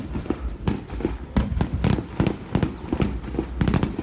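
Aerial fireworks display bursting: a rapid, irregular run of sharp bangs, several a second.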